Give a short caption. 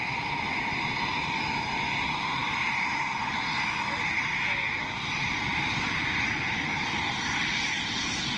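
Eurofighter Typhoon jets taxiing, their EJ200 turbofan engines at low power making a steady high-pitched whine over a rumble.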